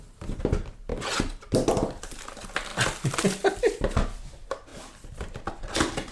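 Plastic wrap crinkling and cardboard rustling and tearing as a trading-card mega box is handled and unwrapped, in a run of irregular crackles and light taps.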